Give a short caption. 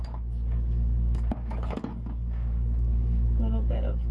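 A steady low hum with a few short sharp clicks and taps as spice shakers are shaken and handled over pizzas on a metal pan.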